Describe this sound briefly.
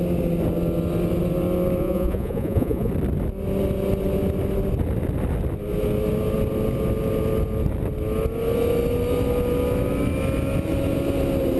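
Yamaha snowmobile engine running at a steady cruising pace.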